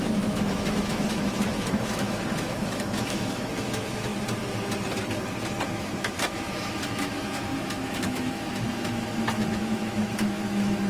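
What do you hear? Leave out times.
Boeing 727-200 cockpit noise: steady engine and airflow noise with a low tone that slides slowly down in pitch.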